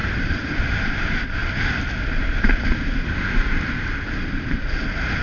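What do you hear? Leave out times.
Wind rushing over a GoPro's microphone during a downhill ski run, mixed with the skis hissing and scraping over cut-up snow. The rush swells and falls with the turns.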